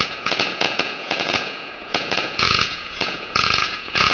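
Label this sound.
fireworks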